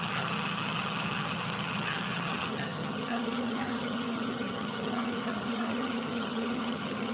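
A small engine running steadily with an even hum; its low rumble eases off about two and a half seconds in.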